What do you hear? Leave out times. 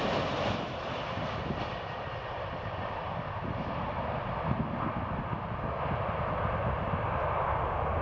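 Jet airliner engines at takeoff thrust, most likely a Boeing 747 lifting off: a loud, steady jet roar with a high whine.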